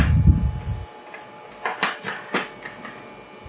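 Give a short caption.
Network cables and small plastic connectors being handled.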